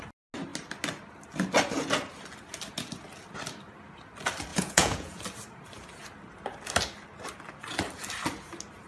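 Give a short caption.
Belongings being rummaged through by hand: irregular knocks, clatter and rustling as tins, packets, clothes and a cardboard box are picked up and moved on a tiled floor.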